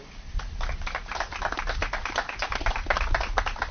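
A small crowd applauding: a dense, steady patter of hand claps that builds in the first second.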